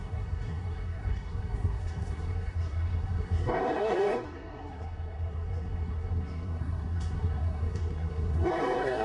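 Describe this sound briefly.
CSX freight locomotive's air horn sounding five blasts, each a chord of several steady tones.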